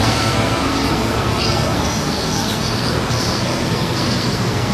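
Steady outdoor rumble with small birds chirping now and then.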